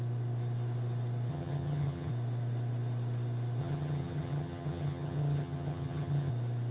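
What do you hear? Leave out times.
Half-horsepower Craftsman garage door opener's electric motor running steadily with a deep hum, driving the door.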